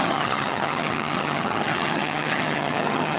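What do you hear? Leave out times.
Bell Huey military helicopter flying low past, its main rotor beating in a steady rapid chop over the engine noise.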